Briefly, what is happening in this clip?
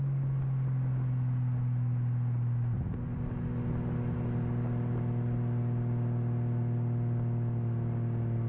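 Exhaust note of a Toyota Aristo's 2JZ twin-turbo straight-six, heard at the tailpipe while driving: a steady low drone whose pitch sags slowly, with several brief changes in the note.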